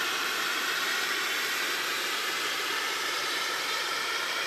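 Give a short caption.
Jet airliner engine running on the apron: a loud, steady whoosh with a high turbine whine that sinks slightly in pitch.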